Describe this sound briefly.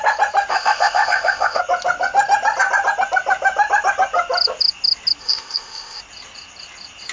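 Common palm civet calling, the call of a female in heat according to the recording: long bouts of rapid, pulsing chatter with a wavering pitch.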